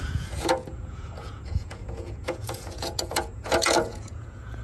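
Pressure cap on a plastic coolant reservoir being twisted and lifted off by hand: a run of small clicks and scrapes, with louder clacks just under a second in and about four seconds in.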